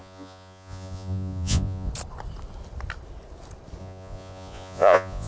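A Kathiyawadi horse's hooves thud softly on bare dirt as it is led and moves off. Near the end a dog barks once, sharply and loudly.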